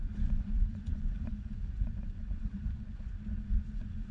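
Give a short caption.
Off-road 4x4's engine running at low revs as it crawls along a rocky dirt trail: a steady low rumble, with occasional knocks scattered through.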